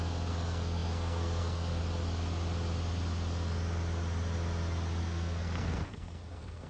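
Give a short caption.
Light aircraft's engine and propeller drone heard inside the cabin.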